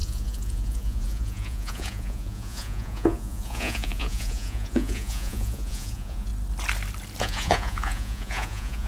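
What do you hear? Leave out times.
Soaked foam sponges squeezed and pressed in a basin of soapy water, squelching and crackling as water pours and drips off them.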